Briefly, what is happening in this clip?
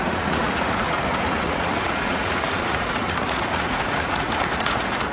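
OO gauge model freight train of ballast-loaded Seacow hopper wagons rolling along model railway track.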